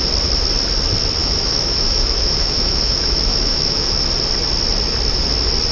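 Crickets trilling in a steady, unbroken, high-pitched chorus.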